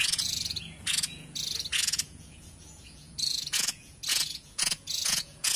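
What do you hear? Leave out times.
Caged tepus dada putih babbler calling: a long series of short, sharp, harsh calls in quick runs, with brief pauses between the runs.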